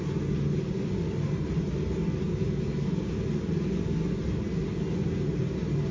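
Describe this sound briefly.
Giesen W15 coffee roaster's cooling tray running: the fan and rotating stirring arms churning just-roasted beans to cool them make a steady whir and rustle.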